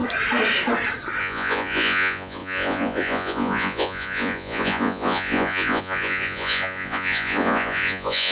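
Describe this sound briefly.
Ducks quacking faintly in the background, a string of short, irregular quacks.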